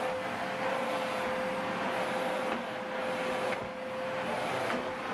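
Hoover Whirlwind bagless cylinder vacuum cleaner running steadily, its motor giving a constant whine over the rush of air, as the floor head is worked over carpet. The hiss swells and fades every second or so, with a few light clicks.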